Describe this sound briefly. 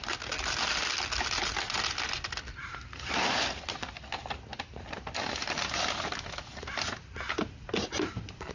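M&M's chocolate candies poured from a plastic bag into a wooden dispenser bin.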